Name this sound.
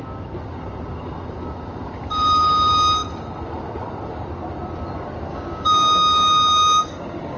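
train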